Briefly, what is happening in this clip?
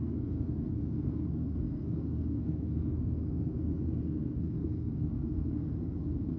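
Steady low rumble inside a jet airliner's cabin in flight: engine and airflow noise heard from a window seat over the wing.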